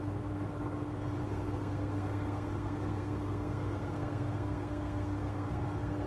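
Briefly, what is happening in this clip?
Wood lathe running at a steady speed, a constant motor hum with the oak handle spinning.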